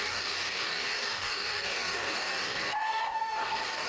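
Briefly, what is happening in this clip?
Steam locomotive hissing steam steadily.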